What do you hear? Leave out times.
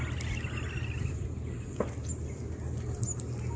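Outdoor ambience: a steady low hum.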